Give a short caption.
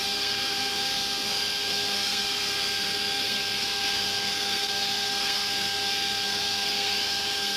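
Table saw running with a steady motor hum while small walnut pieces are cut on a crosscut sled.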